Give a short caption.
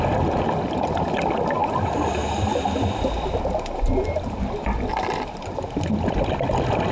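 Scuba breathing heard underwater through a camera housing.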